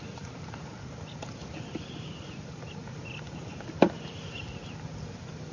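A single sharp knock about four seconds in as a fish is dropped into a plastic bucket, over a faint steady outdoor background with a few faint high chirps.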